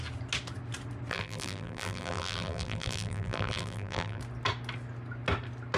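Playing-card-sized tarot cards being gathered, squared and tapped down on a wooden tabletop: a string of sharp clicks, roughly two a second, with a brief papery swish of cards sliding about halfway through.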